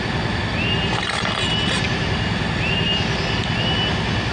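Steady hum of a rice-hulling machine's engine running in the background, with a short crackle about a second in.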